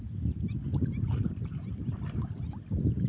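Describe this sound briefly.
Wind rumbling on the microphone over water sloshing around people wading in shallow water, with indistinct voices talking.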